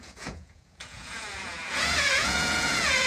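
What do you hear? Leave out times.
Cordless drill running under load against the plastic tote wall, its pitch dipping and rising as it works.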